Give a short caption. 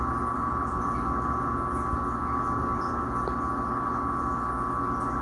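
Steady hum of running aquarium equipment, with a high whine held over it.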